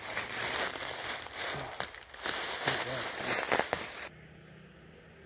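Footsteps crunching through dry fallen leaves, a dense crackling and rustling with sharp snaps. It cuts off suddenly about four seconds in.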